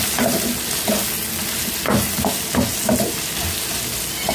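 Elephant foot yam cubes sizzling in oil in a frying pan, with repeated spatula scrapes and knocks against the pan as they are stirred, the strokes loudest around the middle.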